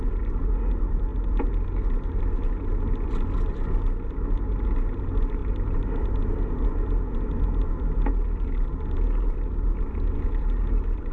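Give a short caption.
Steady low rumble of wind buffeting the microphone of a camera riding on a moving bicycle, mixed with road noise from the ride.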